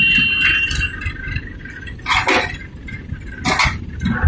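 Two sharp metallic clinks a little over a second apart, the first the louder, over a faint low rumble.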